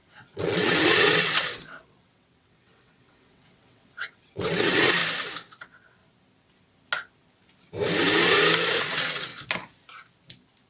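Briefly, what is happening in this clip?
Industrial sewing machine stitching a seam in four short bursts.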